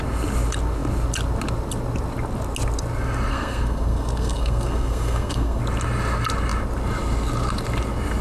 Sound effects > Human sounds and actions
FOODEat-Blue Snowball Microphone Strawberries Nicholas Judy TDC
Someone eating strawberries.
Blue-brand, Blue-Snowball, eat, foley, human, strawberry